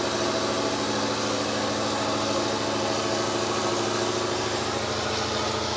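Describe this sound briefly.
Heavy truck's diesel engine pulling steadily uphill under the load of a full double tanker of diesel, heard from inside the cab.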